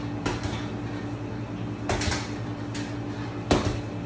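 Boxing gloves striking a heavy punching bag: a punch about half a second in, two quick punches around two seconds, and a harder one near the end, over a steady low hum.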